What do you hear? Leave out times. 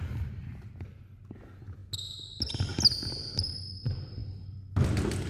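A basketball bouncing on a hardwood gym floor in a few sharp thuds.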